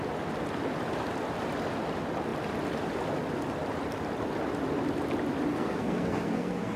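Steady rush of water and wind off the harbour, with a boat engine's low steady hum coming in about five and a half seconds in.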